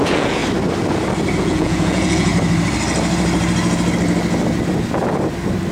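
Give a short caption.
Pontoon boat's outboard motor idling steadily, a low even hum, with rustling handling noise over it.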